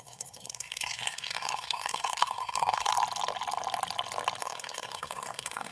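Coffee being poured in a thin stream into a ceramic mug, a steady splashing fill that stops abruptly near the end.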